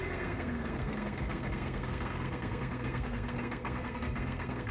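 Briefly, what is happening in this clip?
A 2002 Arctic Cat ZR 600 EFI snowmobile's two-stroke twin engine runs loud and steady on its first start after a rebuild.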